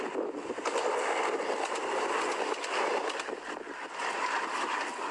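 Red-and-cream diesel railcar passing a level crossing: a loud, steady rush of running noise with scattered clicks.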